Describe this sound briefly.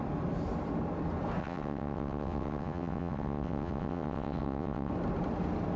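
Chevrolet C5 Corvette Z06's LS6 V8 running steadily at a cruise, with road noise.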